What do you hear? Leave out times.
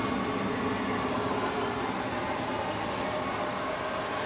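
Tsugami BS-20II CNC Swiss lathe powered up, giving a steady machine hum with several held tones.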